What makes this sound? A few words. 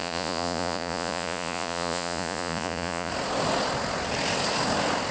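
wind and surf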